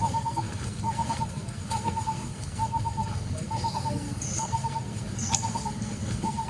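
A bird calling over and over in quick groups of three or four short notes, a little under once a second. A few high, falling chirps from a second bird come around the middle, over a steady low background hum.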